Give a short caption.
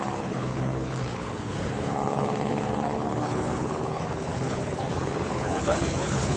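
A small vehicle engine idling close by, its pitch stepping up and down now and then, with people talking over it.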